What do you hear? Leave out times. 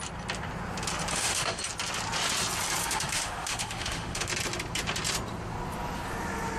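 Tow truck engine idling steadily, with metal tie-down chains clinking and rattling against the steel rollback bed as a car is chained down.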